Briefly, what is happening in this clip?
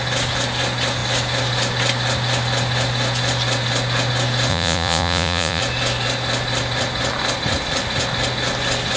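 RC hydraulic bulldozer running: a steady low hum from its motors and hydraulic pump.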